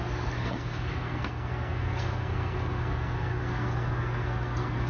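A steady low hum over an even background noise, with a couple of light clicks about a second in.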